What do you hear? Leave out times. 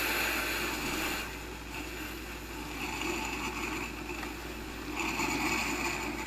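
Cuisinart SS-15 single-serve brewer brewing into a mug: its pump runs steadily as hot coffee pours into the cup.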